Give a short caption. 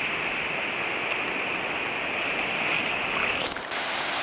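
Steady rush of ocean surf breaking on the beach, with no seal calls.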